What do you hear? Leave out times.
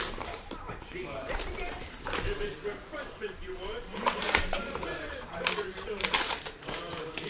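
Trading-card box and foil pack wrapper being opened by hand: irregular crinkling, tearing and rustling.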